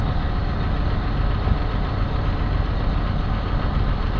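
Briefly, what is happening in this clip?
Parasailing towboat's engine running steadily.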